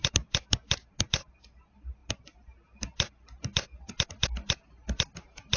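Stylus tip tapping and clicking on a tablet screen while handwriting: quick, irregular clicks in clusters, with a short pause about one and a half seconds in.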